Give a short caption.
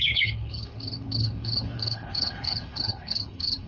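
Orange-headed thrush singing.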